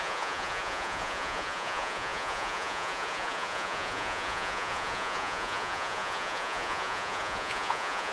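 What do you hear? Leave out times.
Small shallow stream running over rocks, a steady rush of water.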